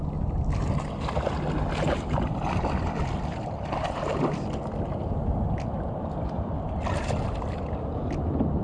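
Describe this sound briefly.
Water sloshing around a sit-on-top kayak while a hooked speckled sea trout thrashes and splashes at the surface beside it.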